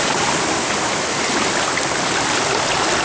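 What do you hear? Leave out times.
Water rushing and splashing along the hull of a sailboat under way, a steady hiss with scattered light clicks.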